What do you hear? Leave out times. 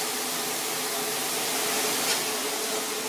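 Steady fan-like whirring with a constant low hum beneath it.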